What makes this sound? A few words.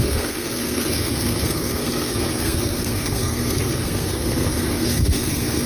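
grill sizzling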